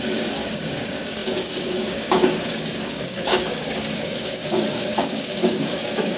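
Black sesame seeds roasting in a frying pan, stirred with a wooden spatula: a steady crackle and rustle of the seeds with the spatula scraping through them, and a couple of louder knocks of the spatula on the pan.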